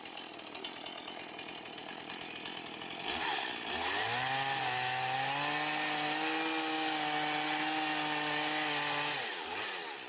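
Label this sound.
chainsaw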